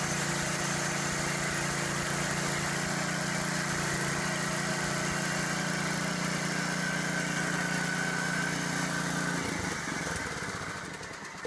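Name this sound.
bandsaw sawmill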